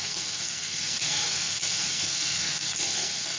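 Chopped onions sizzling in hot mustard oil in a steel kadai, frying toward golden-red, while a spatula stirs them and scrapes against the pan, clicking sharply three times.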